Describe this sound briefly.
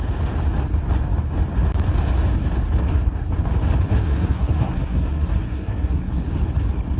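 Strong gusty wind blowing across the microphone.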